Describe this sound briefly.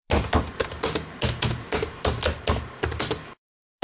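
Typing on a laptop keyboard.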